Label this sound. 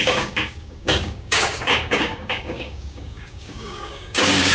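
power driver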